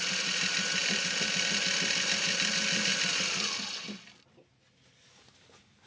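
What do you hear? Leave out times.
Sailrite Ultrafeed walking-foot sewing machine stitching a zigzag through canvas.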